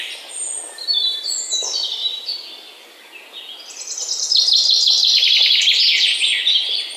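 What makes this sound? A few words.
bird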